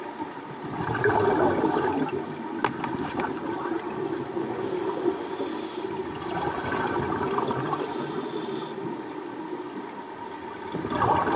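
Scuba regulator breathing heard underwater: a thin hiss on each inhale and a gurgling rush of exhaled bubbles, about three breaths in all. A single sharp click about two and a half seconds in.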